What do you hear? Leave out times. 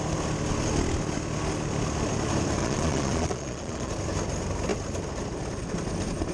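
Coleman CT200U-EX minibike's single-cylinder four-stroke engine running while being ridden.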